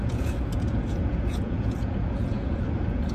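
People chewing battered corn dogs: faint, scattered crisp clicks and wet mouth sounds over a steady low hum inside a car cabin.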